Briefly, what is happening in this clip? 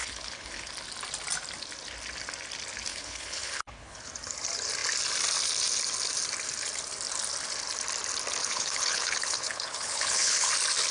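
Marinated trevally pieces deep-frying in a kadai of hot oil: a steady sizzle with fine crackling as the oil bubbles around the fish.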